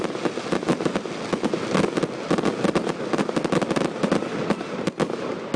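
Fireworks going off in a rapid volley: many sharp bangs and pops, irregular and close together, over a steady hiss.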